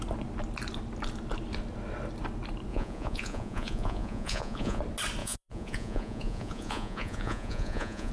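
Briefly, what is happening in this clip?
Close-miked chewing and smacking of a person eating rice and fish curry by hand, with many short wet mouth clicks and an occasional crunch.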